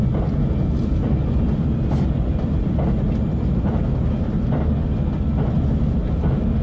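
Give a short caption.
Running noise heard inside a JR Central HC85 hybrid diesel railcar at speed, about 100 to 108 km/h and picking up slightly. A steady low rumble and drone from the running gear and power unit, with light, irregular clicks from the rail joints.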